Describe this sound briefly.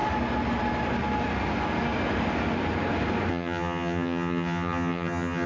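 A pair of Class 66 diesel-electric freight locomotives, powered by EMD two-stroke diesels, passing close by with a steady engine drone carrying a couple of held tones.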